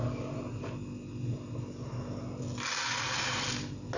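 Dry lentils poured from a small bowl into a large bowl: a rushing rattle of grains for about a second, near the end, after some soft handling of the bowls.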